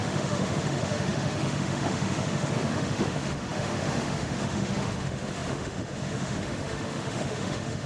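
Small outboard motor running steadily at trolling speed, a low even hum, with wind noise on the microphone.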